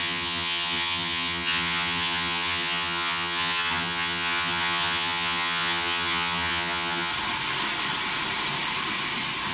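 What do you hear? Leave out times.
Sawmill band saw running and cutting through timber: a steady high hiss of the blade in the wood.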